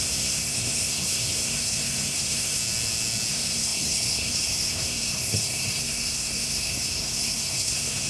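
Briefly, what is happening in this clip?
Homemade paper-clip motor, a magnet-wire coil spinning at about 6800 RPM on paper-clip supports over a neodymium magnet, running steadily with a high hiss and a low hum.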